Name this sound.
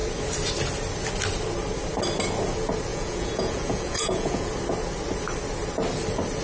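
spoon and bowl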